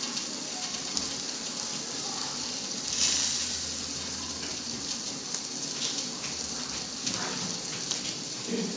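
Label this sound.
grilling meat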